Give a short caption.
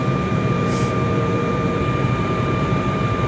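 Steady cabin noise of a jet airliner taxiing: the engines running at idle with the cabin ventilation, a low hum under a steady high whine.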